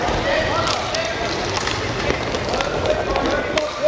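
Inline hockey game in play: players' voices calling out, with several sharp clacks of sticks striking the puck and the floor.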